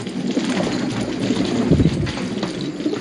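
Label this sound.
pigeon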